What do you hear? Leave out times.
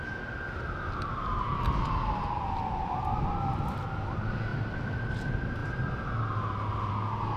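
Emergency vehicle siren in a slow wail.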